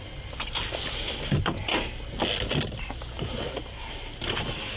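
Knocks, clunks and rustling from someone moving about inside a police patrol car, heard close on a body-worn camera over a low steady hum. A louder clunk comes near the end.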